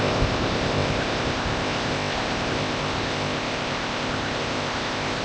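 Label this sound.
ocean waves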